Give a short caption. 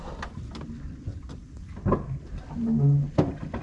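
Small fishing boat at sea.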